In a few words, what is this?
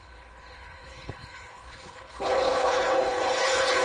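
freight train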